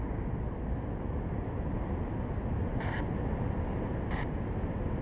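Steady rush of wind buffeting the camera microphone in paraglider flight. Three short, faint, high beeps sound over it in the second half.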